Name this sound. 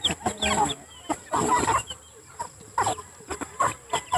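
chicken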